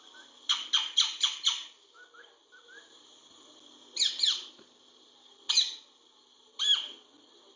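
Rose-ringed parakeet calling: a quick run of five short calls about half a second in, a few soft chirps, then single squawks that slide downward in pitch, spread through the rest.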